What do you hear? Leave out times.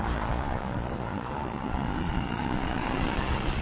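Road traffic: vehicles passing close by one after another, each swelling up and fading away, several times over.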